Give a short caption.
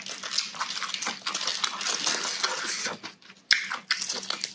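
Close-up chewing and crunching of a shredded papaya and carrot salad, with many quick wet, crisp mouth clicks.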